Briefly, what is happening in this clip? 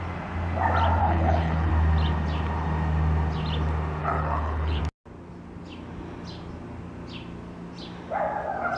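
Animal calls in the background: repeated short, high chirps.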